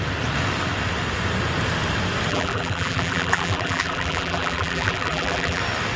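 Steady street traffic noise: a continuous wash of passing vehicle engines and tyres.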